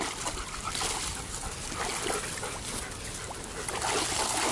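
Water splashing as several German shepherds wrestle and wade in shallow pond water, louder from about three and a half seconds in.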